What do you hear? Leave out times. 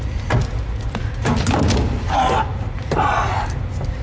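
Hand-to-hand fight: several sharp thuds of blows.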